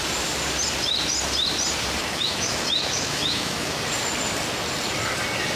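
Small birds chirping: a run of about eight short, high chirps from about half a second in to about three seconds in, over steady outdoor background noise, then a few faint thin high calls.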